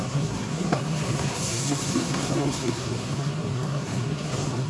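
Food sizzling in a nonstick frying pan as it is stirred with a wooden spoon, with a few faint scrapes and taps of the spoon, over a steady low hum.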